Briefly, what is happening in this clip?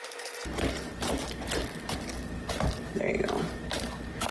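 Wire whisk stirring thick banana bread batter in a mixing bowl: faint, irregular scraping and clicking as flour is worked in.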